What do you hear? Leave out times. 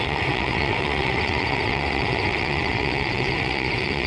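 Steady insect chorus: a continuous high buzz with a faster pulsing trill above it, over a low steady rumble, with a few short bird chirps here and there.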